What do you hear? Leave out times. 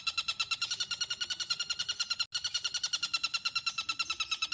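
Oriental dollarbird (tengkek buto) calling: an unbroken, fast chatter of repeated notes on one steady pitch.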